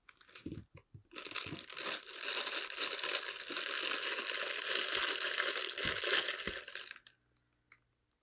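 Clear plastic bag crinkling loudly as hands work the figure's head out of it. It starts with a few crackles, runs dense for about six seconds, then stops abruptly, followed by a couple of faint clicks.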